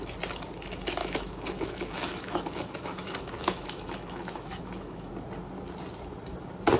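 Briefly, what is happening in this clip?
A taped courier parcel being cut open with a knife and unwrapped by hand: scattered crinkling, scraping and small clicks of packaging.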